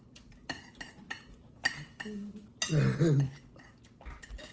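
Spoon and fork clinking against plates and bowls during a meal, a run of short sharp clicks. About three seconds in, a man's voice gives a brief loud sound, the loudest thing here.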